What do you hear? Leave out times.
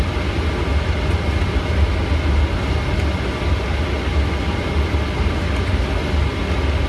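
Boeing 777 taxiing in, heard from inside the flight deck: a steady deep rumble with faint steady whining tones above it.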